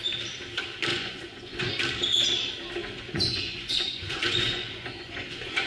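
Squash rally: the ball cracks off rackets and the front wall about once a second, each hit ringing briefly in the enclosed court, with rubber-soled shoes squeaking on the wooden floor between shots.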